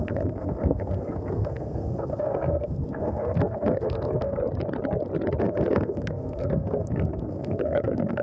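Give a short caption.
A small motorcycle riding through water on a flooded dirt track: wind buffeting the microphone, with the tyres splashing and crackling through puddles over the engine running.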